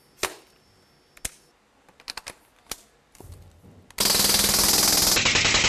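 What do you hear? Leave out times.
A few sharp clicks and clacks of the gun and magazine being handled.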